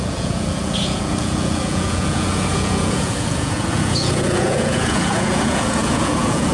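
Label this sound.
background noise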